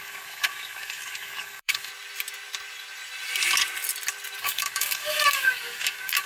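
A few scattered sharp snips and clicks from ikebana scissors cutting stems and from stems being handled in the arrangement. The loudest come about four seconds in and near the end.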